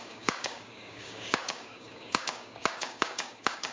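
Handheld nail gun firing a dozen or so sharp shots, one after another, driving nails through the metal ferrules of whitewash brushes into their wooden handles. The shots come irregularly, closer together in the second half.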